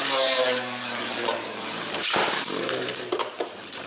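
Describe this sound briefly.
Three left-spin Beyblade Burst tops launched into a plastic stadium.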